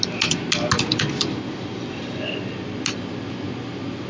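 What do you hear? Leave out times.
Typing on a computer keyboard.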